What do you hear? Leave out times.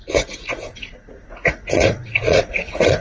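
A person eating instant ramen noodles close to the microphone.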